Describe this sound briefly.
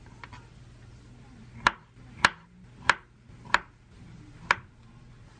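Small kitchen knife chopping avocado on a wooden cutting board: two light taps.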